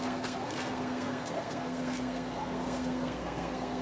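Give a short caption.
Busy market-stall ambience.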